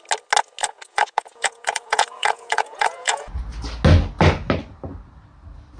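Rapid, even ticking, about four ticks a second, that stops about three and a half seconds in. Then a flipped plastic water bottle knocks twice against the plastic bottle stack and falls off, a failed flip.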